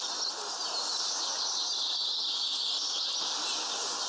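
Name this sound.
songbird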